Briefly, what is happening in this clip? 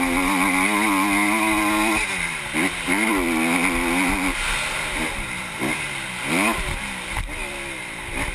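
Honda CRF250 motocross bike's four-stroke single-cylinder engine under hard riding, heard from the rider's helmet. The revs climb and fall back in several bursts of throttle, dropping between them for gear changes and corners.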